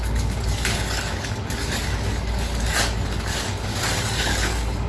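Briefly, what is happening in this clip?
Plastic bag and paper wrapping crinkling and rustling as a new connecting rod is unwrapped by hand.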